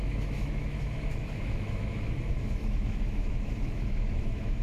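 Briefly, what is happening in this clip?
Cabin noise of a Mercedes-Benz O530G Citaro articulated city bus under way.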